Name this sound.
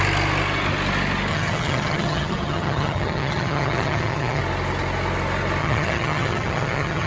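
tractor engine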